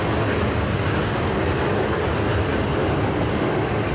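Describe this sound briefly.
Freight cars of an intermodal train carrying highway trailers on flatcars rolling steadily past at close range.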